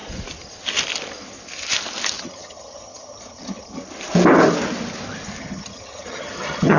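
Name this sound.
insects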